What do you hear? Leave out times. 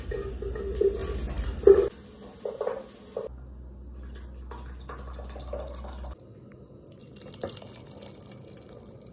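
Tinned tomatoes poured from a can into a metal cooking pot on a camping gas burner, with wet plops and drips.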